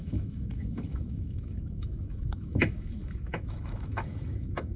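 Steady low rumble of wind and water, with scattered small clicks and knocks; the loudest knock comes about two and a half seconds in.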